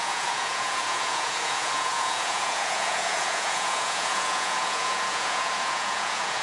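MTH O-gauge CSX SD40-2 model diesel train with its intermodal flat cars running past on the layout track: a steady whirring rush with a faint steady whine through it.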